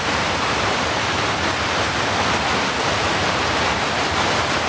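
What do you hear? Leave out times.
Steady heavy rain, an even hiss throughout.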